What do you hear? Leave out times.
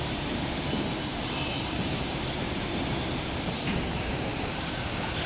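Two-sided wood sawing and row drilling machine running: a steady mechanical noise from its motors and dust extraction.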